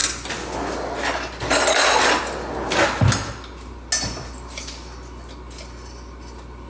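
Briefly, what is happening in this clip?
A utensil clinking and scraping against a stainless steel mixing bowl as cookie dough is mixed.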